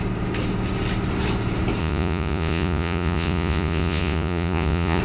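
Steady low mechanical hum with a faint hiss.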